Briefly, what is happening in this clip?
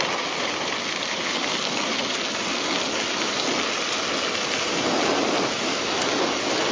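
Mountain bike tyres rolling over a gravel dirt road, a steady crunching, crackling noise mixed with wind on the microphone. A single sharp click.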